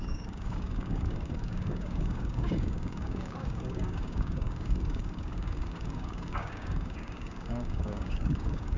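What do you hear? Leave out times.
Bicycle rolling over cobblestone paving.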